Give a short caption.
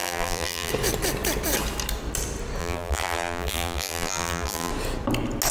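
Snails being eaten from their shells: irregular sharp clicks of hard snail shells knocking against ceramic bowls, mixed with short wet sucking sounds as the meat is sucked out.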